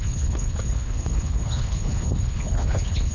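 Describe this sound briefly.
Scattered knocks and light water sounds from a kayak hull and from a man stepping off it into shallow lake water, over a steady high-pitched insect drone and a low rumble of wind on the microphone.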